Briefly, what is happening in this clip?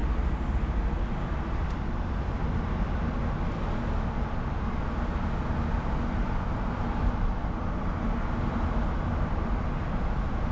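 Steady low rumble of a car's engine and tyres on the highway, heard from inside the cabin while driving.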